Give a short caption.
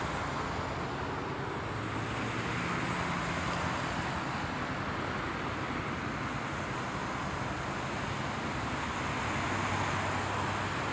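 Road traffic on a busy city street: a steady wash of cars driving past.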